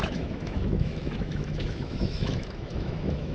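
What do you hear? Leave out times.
Wind buffeting the microphone over water lapping against a fishing kayak's hull on the open sea, a steady low rumble with scattered small clicks.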